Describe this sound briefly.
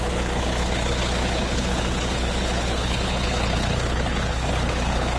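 MEP-802A military diesel generator running steadily with no load, warming up toward operating temperature.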